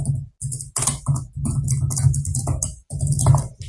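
Computer keyboard typing: irregular runs of keystrokes with short pauses between them, over a steady low hum.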